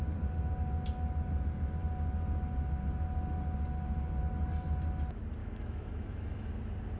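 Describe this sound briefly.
Hunter railcar's diesel engine running steadily, heard from inside the carriage.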